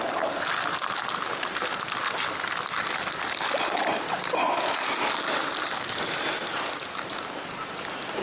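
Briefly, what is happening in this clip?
Clear plastic obstetric sleeve crinkling and straw rustling as a gloved hand grips and pulls a calf's front leg during an assisted birth. The rustling comes in irregular bursts.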